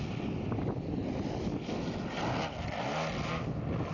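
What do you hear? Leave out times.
A DA-120 twin-cylinder two-stroke petrol engine and propeller on a 104-inch Extra aerobatic RC model plane in flight. Its pitch sweeps up and down over and over, with two long steady high-power stretches.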